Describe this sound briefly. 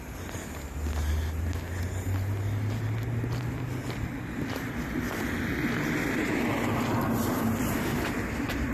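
Street traffic: a low engine hum.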